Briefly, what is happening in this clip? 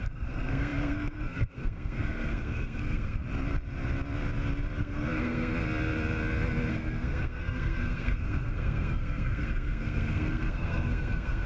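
Off-road dirt bike engine under hard riding, its pitch climbing and dropping again and again as the throttle is worked.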